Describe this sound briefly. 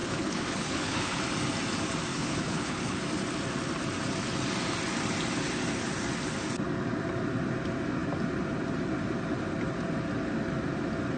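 Mixed-vegetable pakoras in maize-flour batter deep-frying in hot oil in a pan: a steady sizzle, with a faint steady hum beneath.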